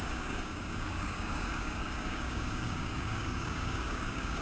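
Motorcycle engine running steadily while riding along at road speed, under a steady rush of wind and road noise.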